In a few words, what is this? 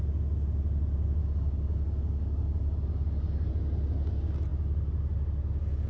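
diesel engine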